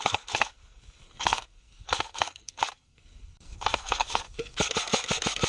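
Footsteps swishing through long grass in short bursts. From about four and a half seconds in comes a rapid run of sharp clicks, about ten a second: an airsoft rifle firing on full auto.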